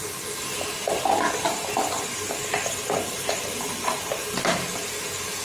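Metal utensils and a steel cooking pot clinking in a run of short knocks, with one louder clank about four and a half seconds in, over a faint steady sizzle of food cooking on the stove.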